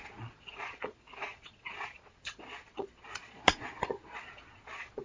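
A person chewing a mouthful of crunchy Oatmeal Crisp cereal: faint, irregular crunches throughout, with one sharper click a little under three and a half seconds in.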